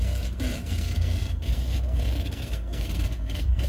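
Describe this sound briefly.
Handling noise from an inspection camera moving through a masonry chimney flue: a steady low rumble with intermittent scraping and light knocks as it rubs against the sooty flue walls.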